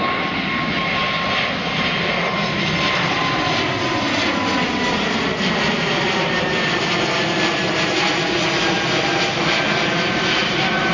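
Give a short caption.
Airbus A220 jet climbing out at take-off thrust, its Pratt & Whitney geared turbofans making a loud, steady jet rumble.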